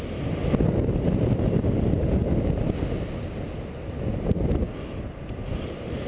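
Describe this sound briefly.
Airflow of paraglider flight buffeting the pilot's camera microphone.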